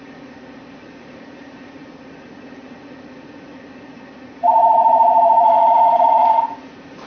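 Telephone ringing: one ring of about two seconds starting about four and a half seconds in, a rapid warbling trill on two close pitches, over a faint steady low hum.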